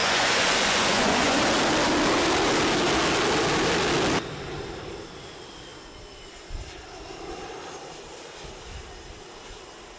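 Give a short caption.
F/A-18 fighter jet engines on a carrier flight deck.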